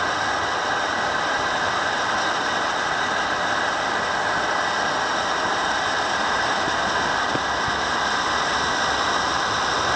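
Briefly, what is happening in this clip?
JetCat model jet turbine heard from a camera mounted on the plane: a steady whine at low power.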